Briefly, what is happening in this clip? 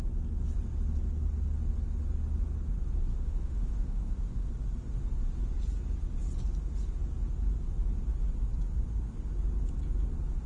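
Steady low rumble of a car's engine and tyres on the road, heard from inside the cabin while driving slowly.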